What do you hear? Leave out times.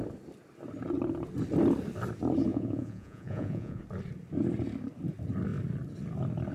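Lions feeding at a fresh warthog kill, growling at each other as they compete over the carcass.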